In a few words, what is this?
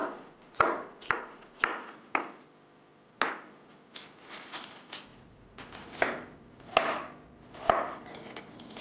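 knife chopping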